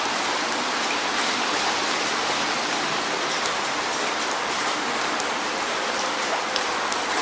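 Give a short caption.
Steady rain falling: an even hiss with many sharp individual drop impacts scattered through it.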